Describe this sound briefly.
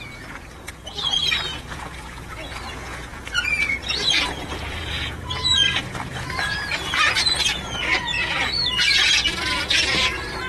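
Waterbirds on a tidal mudflat, a mix of shorebirds and gulls or terns, giving many short calls and chirps.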